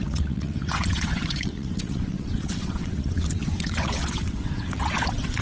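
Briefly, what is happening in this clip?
Hands stirring and splashing in shallow muddy water in short, irregular bursts over a steady low rumble.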